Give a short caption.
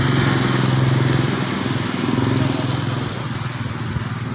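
A motor vehicle's engine running steadily.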